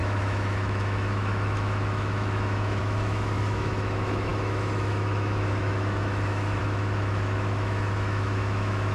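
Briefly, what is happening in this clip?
Engine of a 1998 Bombardier BR-160 snowcat running at a steady, unchanging pitch with a strong low drone as the machine pushes snow with its front blade.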